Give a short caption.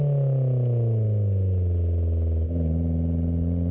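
Mazdaspeed Protege's turbocharged four-cylinder engine pulling through the gears.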